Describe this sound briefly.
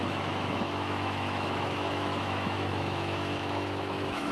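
Electric vibrating motor running steadily on a homemade compost sifter, shaking its wire-mesh screen with a constant mechanical hum.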